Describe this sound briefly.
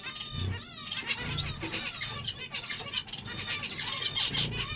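A flock of zebra finches calling together.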